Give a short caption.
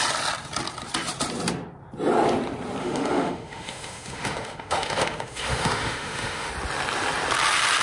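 Dried lentils poured from a plastic bag through a rolled paper funnel into a glass jar.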